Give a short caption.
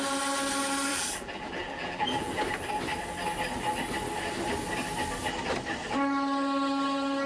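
Narrow-gauge electric railcar running along the rails with a steady rumble of wheels and motor.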